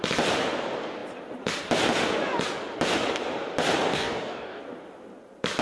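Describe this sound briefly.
Compound fireworks battery firing aerial shells that burst overhead: about eight sharp bangs at irregular intervals, each trailing off slowly.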